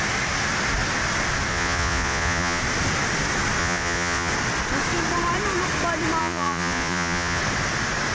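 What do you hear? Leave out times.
Typhoon wind and heavy rain: a loud, steady rush of wind-driven rain that holds constant throughout.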